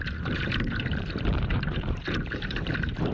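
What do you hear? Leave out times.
Wind buffeting the microphone on the deck of an RC Laser model sailboat, with water splashing and slapping against the hull as it sails through choppy waves.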